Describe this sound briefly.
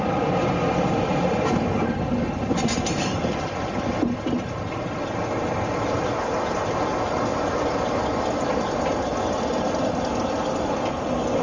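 Diesel locomotive engine running.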